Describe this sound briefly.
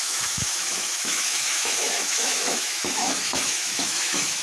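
A wet spice masala sizzling and bubbling in a pan, with a steel spoon stirring it and now and then scraping against the pan.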